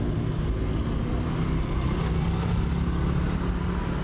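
Road traffic, with a nearby motor vehicle's engine running at a steady low drone.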